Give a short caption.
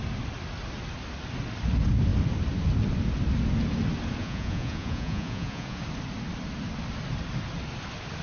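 Steady rain falling, with three low rolls of thunder.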